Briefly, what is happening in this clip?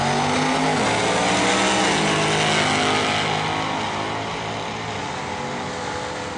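Two drag-racing cars, a 1967 Pontiac Firebird and its opponent, launching at full throttle and accelerating down the strip. The engine note climbs through each gear and drops back at the shifts several times, and grows fainter as the cars pull away.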